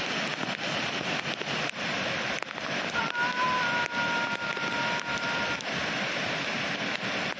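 Dudhsagar Falls in monsoon flow: a steady, loud rush of falling water, with wind and spray crackling on the microphone. About three seconds in, a faint steady two-note tone sounds for about two and a half seconds.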